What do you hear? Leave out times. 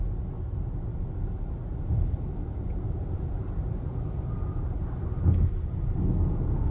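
Steady road and tyre rumble heard inside the cabin of a Kia Sportage NQ5 cruising at about 95 km/h on an expressway.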